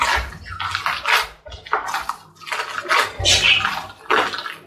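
Gloved hand kneading a wet mash of boiled potato and raw egg in a glass bowl: a rapid series of wet squishing strokes, about two a second.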